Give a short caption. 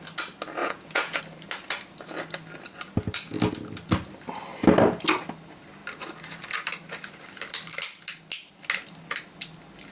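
Black plastic casing of an HP laptop battery pack being pried apart with a flathead screwdriver and pliers: irregular clicks, cracks and scrapes of snapping plastic and metal tool, with a few louder cracks.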